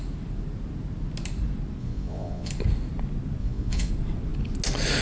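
A few faint, sharp computer mouse clicks, about one a second, the last and loudest near the end, followed by a soft rustle.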